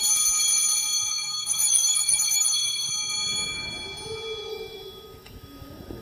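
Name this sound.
altar bell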